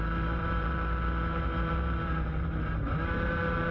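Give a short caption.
Laydown enduro racing kart's engine running hard at high revs, heard onboard.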